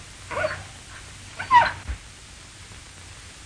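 A dog whimpering in two short, high cries, a weaker one about half a second in and a louder one about one and a half seconds in, over the hiss of an old film soundtrack.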